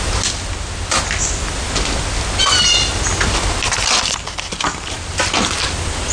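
Handling noise from a handheld camera being carried: scattered clicks and rustles over a steady low hum, with a dense cluster of clicks just after four seconds.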